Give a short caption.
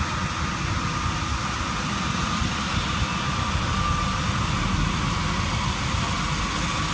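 Small tractor's engine running steadily while towing a working mini round baler through cut grass.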